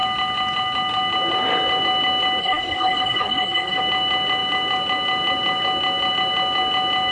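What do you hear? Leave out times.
Dutch level-crossing warning bells ringing rapidly and steadily while the barriers come down, signalling that the crossing is closing for an approaching train.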